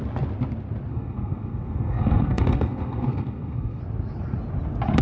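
Aerial firework shells bursting: a couple of sharp bangs right at the start, a cluster of quick bangs near the middle and another cluster near the end, over a continuous low rumble.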